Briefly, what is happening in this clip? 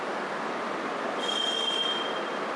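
A steady, even noise with no speech.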